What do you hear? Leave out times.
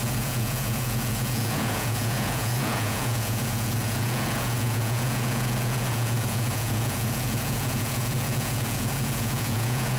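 1968 Mercury Cougar's carbureted V8 running steadily at a high idle, around 2200 rpm, on its first start after sitting 15 years. It is kept going on an aerosol sprayed into the carburetor while the fuel pump primes, and the carburetor is not yet tuned.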